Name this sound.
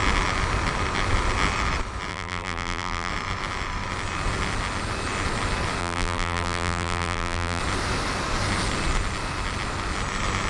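model airplane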